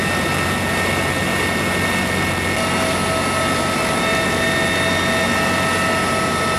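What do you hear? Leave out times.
Loud, steady cabin noise of a CH-53E Super Stallion heavy-lift helicopter in flight: its three turboshaft engines, rotor and gearbox running, with a few steady high whining tones over the noise. The rear ramp is open, so the cabin is also full of rushing air.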